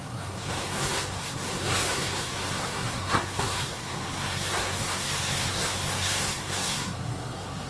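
Soft chewing and mouth sounds of someone eating pizza over a steady low hum and hiss, with a few small clicks and rustles.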